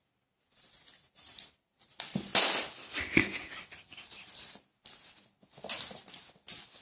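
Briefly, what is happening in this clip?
Irregular spurts of scratchy scuffling and paper rustling with short quiet gaps in between: a cat's paws scrabbling on the floor as it chases a piece of paper stuck to its tail.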